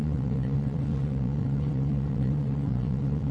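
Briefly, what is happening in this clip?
Bench-top glassworking torch burning steadily while glass beads are heated in its flame: a constant low rush that does not change.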